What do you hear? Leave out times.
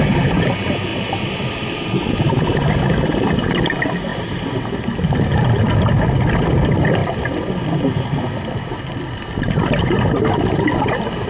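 Scuba diver breathing through a regulator underwater.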